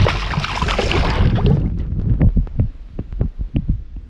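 Spurdog thrashing at the surface beside the boat, splashing water for about the first two seconds, followed by a run of irregular soft knocks and low thumps.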